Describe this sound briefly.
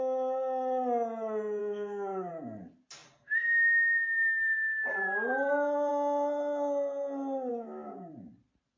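A Samoyed howling: four long howls with short breaths between them, each dropping in pitch as it fades, the last three opening on a high note before sliding down.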